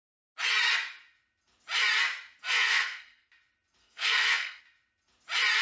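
Macaw giving five loud, harsh squawks at uneven intervals of about a second, each call fading out quickly.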